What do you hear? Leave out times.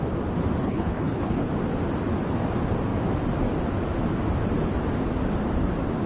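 River rapids rushing steadily, a constant white-water noise.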